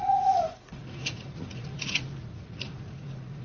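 A gray cat meows once: one call about a second long that rises in pitch and then holds steady. A few faint clicks follow.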